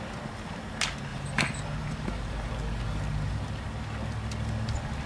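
Diesel train running: a steady low rumble and engine hum that grows louder near the end, with two sharp clicks a bit over half a second in.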